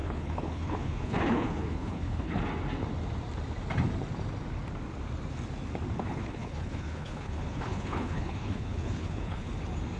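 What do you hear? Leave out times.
Diesel engine idling with a steady low rumble.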